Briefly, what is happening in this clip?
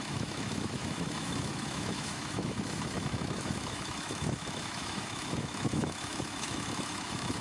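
Vintage Massey Ferguson tractor engine running steadily under load while pulling a plough through stubble.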